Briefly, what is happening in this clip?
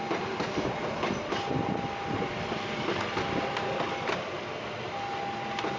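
Diesel-hauled passenger train passing.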